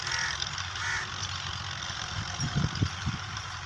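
Fiat 640 tractor engines running steadily under load while pulling ploughs. A bird calls twice in the first second or so, and a few low thumps come about two-thirds through.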